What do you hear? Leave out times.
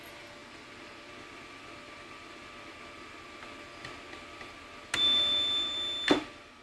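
Steady electrical hum of a vacuum tube tesla coil's power supply rig running.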